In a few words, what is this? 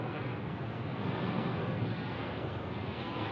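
jet engine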